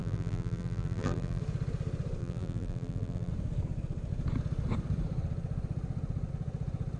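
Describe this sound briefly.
Vespa Sprint scooter engine idling.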